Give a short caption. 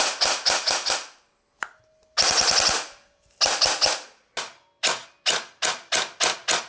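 KWA Ronin airsoft electric gun with 13:1 gears and a short-stroked trigger firing, each shot a sharp crack of the gearbox cycling. It fires single shots and short bursts.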